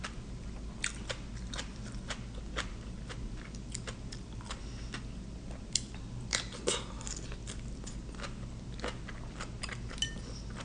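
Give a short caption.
Close-up chewing of a mouthful of fresh lettuce and papaya salad: crisp crunching with many short mouth clicks. A steady low hum runs underneath.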